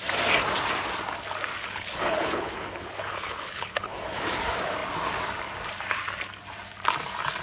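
Hands squeezing and swishing crumbled red clay in a plastic basin of muddy, foamy water, with the water sloshing and splashing in repeated swells, a few sharp clicks, and a short lull near the end.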